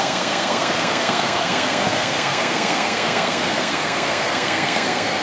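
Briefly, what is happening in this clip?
Shallow river rushing over rocky rapids, a steady, even rush of water.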